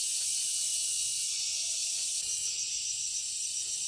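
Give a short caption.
Steady high-pitched insect buzz, with a few light snaps.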